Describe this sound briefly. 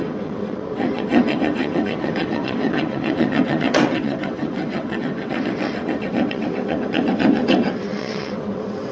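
Hand file rasping against the threaded end of a steel spindle turning in an Atlas metal lathe, over the lathe's steady running hum.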